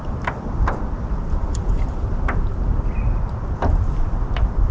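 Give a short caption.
Low rumble of wind on the microphone, with about seven light, irregularly spaced clicks and taps from handling the rod and baitcaster reel in the kayak.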